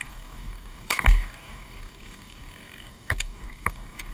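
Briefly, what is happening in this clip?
Handgun shots.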